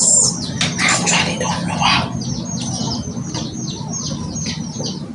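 A bird chirping over and over: short, high, falling chirps at about three a second. About a second in there is a knock, with some rustling just after it.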